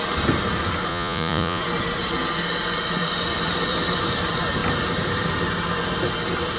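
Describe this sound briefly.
Diesel railcar's engine running steadily.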